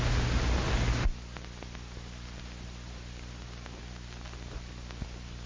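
Old film soundtrack noise: hiss over a steady mains-like hum, which drops suddenly about a second in to a fainter steady hum and hiss with a few faint clicks.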